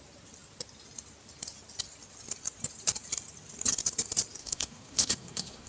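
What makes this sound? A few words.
clicks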